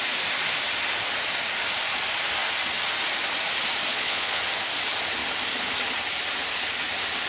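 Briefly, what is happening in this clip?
Model trains running on the layout's track: a steady, even rushing rattle of wheels rolling over the rails.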